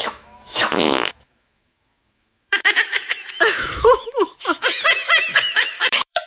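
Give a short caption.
Short bursts of laughter.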